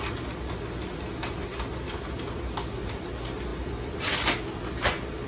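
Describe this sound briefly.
Plastic food packaging crinkling and rustling as it is handled.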